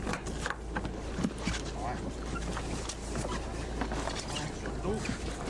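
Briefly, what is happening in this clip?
Steady low rumble aboard a boat at sea, with wind on the microphone.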